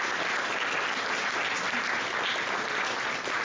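An audience applauding steadily with many hands clapping at once.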